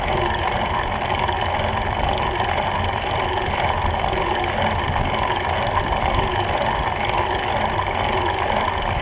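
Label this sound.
wind noise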